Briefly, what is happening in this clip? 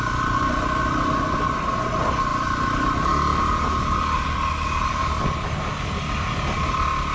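2016 Yamaha WR250R's single-cylinder four-stroke engine running at a steady cruise under way on a dirt track, a constant engine drone over low road rumble.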